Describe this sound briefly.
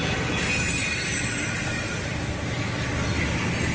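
Freight train rolling past at close range: the steady rumble and clatter of freight car wheels on the rails, with some wheel squeal.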